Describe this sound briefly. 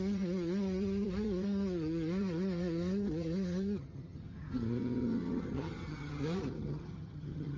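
Dirt bike engine revving hard and easing off again and again, its pitch climbing and falling as the rider accelerates, shifts and brakes around the track.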